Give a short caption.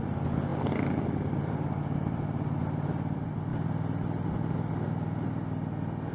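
2013 Triumph America's 865cc parallel-twin engine under way, heard through a helmet-mounted microphone.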